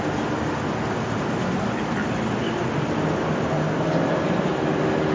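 Steady vehicle noise: engine and street-traffic rumble with no sharp events. A low hum becomes more noticeable about three and a half seconds in.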